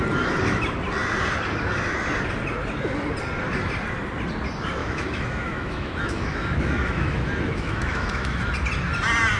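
A feeding flock of gulls and crows calling: many short, harsh, overlapping calls, with a denser cluster of calls about nine seconds in, over a steady low background rumble.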